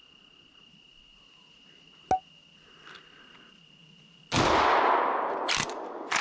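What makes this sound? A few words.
shotgun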